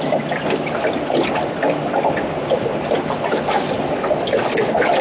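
Small waves lapping irregularly against the aluminium hull of a small tinny boat, with many short little splashes.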